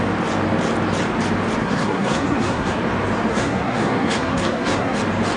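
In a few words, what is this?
nail file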